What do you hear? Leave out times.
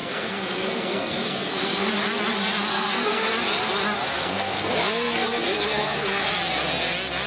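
Several motocross bikes racing on a dirt track, their engines revving up and down and overlapping as they pass through the corners.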